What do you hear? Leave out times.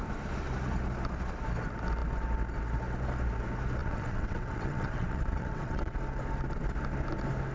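Motor vehicle driving steadily along a dirt forest track.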